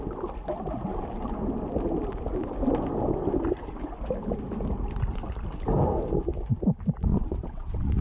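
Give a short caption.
Muffled underwater sound heard through a camera underwater: a low, uneven rumble of moving water with scattered short clicks and a few louder swells.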